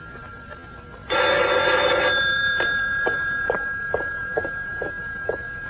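Telephone bell ringing once, a burst about a second long starting just over a second in. It is followed by footsteps, sharp steps about two a second on a hard floor.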